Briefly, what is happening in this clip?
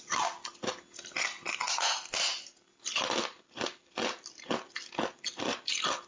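Hard ice being bitten and crunched between the teeth: a dense run of sharp cracks and crunches one after another.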